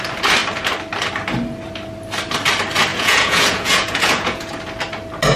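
Plastic bag of okra crinkling and rustling in irregular bursts as it is handled and opened, with one sharp knock near the end. A faint steady hum runs underneath.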